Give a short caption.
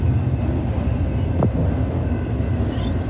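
Freight train of multi-level autorack cars rolling past with a steady low rumble.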